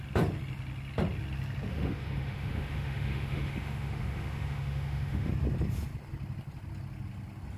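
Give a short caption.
Dump truck's diesel engine running.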